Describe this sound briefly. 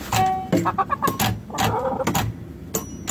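Hens clucking softly among a string of sharp taps and clinks as they peck around.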